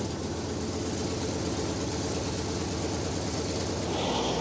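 Piston aircraft engines running steadily on the ground: a continuous low drone with a hum underneath, as twin-engine propeller airliners idle and taxi.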